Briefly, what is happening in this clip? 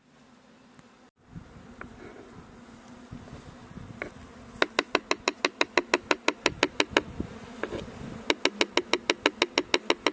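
A honeybee swarm buzzing steadily as it is brought into a hive.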